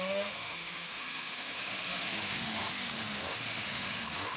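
Small Suzuki motorcycle engine revving up in the first half second, then dropping back and idling, with four quick throttle blips in the second half.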